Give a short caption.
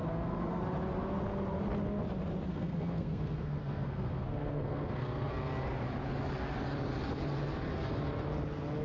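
Four-cylinder figure-8 race car engine running hard at close range, a steady drone with pitch climbing again and again as it accelerates and falling as it lifts. The engines of the surrounding pack of cars run along with it.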